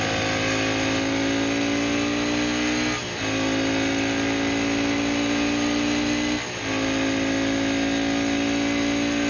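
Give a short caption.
Classic racing motorcycle engine under hard acceleration.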